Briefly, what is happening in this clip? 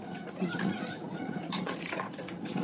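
Kitchen tap running into a stainless steel sink while plastic food containers and a spoon are rinsed under it. Occasional knocks of the dishes against the sink.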